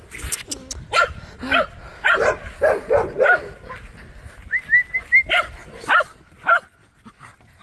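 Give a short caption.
Dogs barking in repeated short bursts, on and off.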